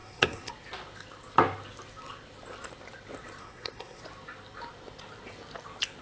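A few scattered sharp clicks and taps of a fork against a ceramic plate as a steak in sauce is cut, the strongest about one and a half seconds in, with quiet between them.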